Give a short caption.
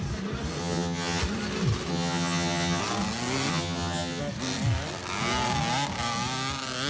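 Several dirt bike engines revving hard as they accelerate on a dirt track, their overlapping pitches rising and falling with each gear change.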